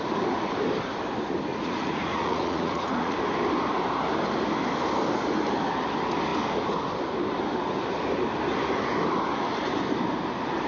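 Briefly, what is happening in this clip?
Steady rushing noise of riding a bicycle: air rushing over the camera microphone and tyres rolling on the paved bike lane, with road traffic alongside.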